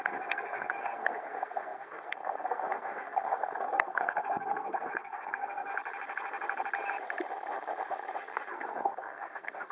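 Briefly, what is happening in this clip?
Muffled underwater noise picked up by a camera submerged in the sea: an uneven, narrow-band hiss and rush, with a few scattered faint clicks.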